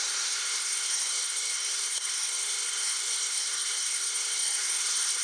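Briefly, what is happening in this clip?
Metal lathe turning a steel bushing with a DNMG carbide insert, taking a heavy dry cut of about a hundred thousandths: steady machining noise with the hum of the running lathe.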